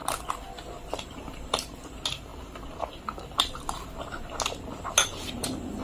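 Close-miked mouth sounds of people eating luchi and pea ghugni: chewing and wet smacks, with irregular sharp clicks from a metal spoon against a glass bowl.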